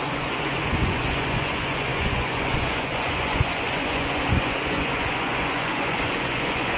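Steady rain falling, an even hiss throughout, with two small knocks about three and a half and four and a half seconds in.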